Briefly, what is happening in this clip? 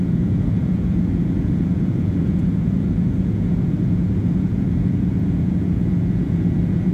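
Steady low rumble of a jet airliner in flight, heard inside the cabin: engine and airflow noise through the fuselage, with a faint steady whine on top.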